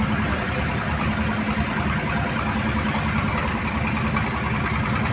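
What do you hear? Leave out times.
Boat diesel engine running steadily with an even, rhythmic chug.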